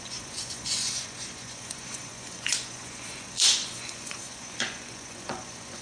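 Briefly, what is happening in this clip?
Art markers being handled on a table.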